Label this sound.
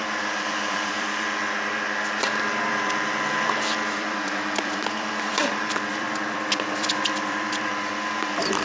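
tennis racket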